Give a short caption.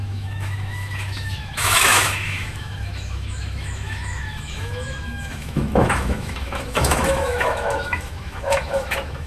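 A shovel scraping and knocking against wet cement mix as it is spread over a concrete stove top.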